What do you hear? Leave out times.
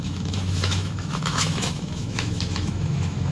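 Paper rustling and crinkling as a sheet of black paper is folded and creased by hand.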